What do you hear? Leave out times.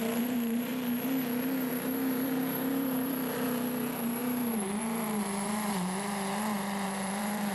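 Chevrolet Duramax turbo-diesel pickup at full throttle pulling a weight-transfer sled.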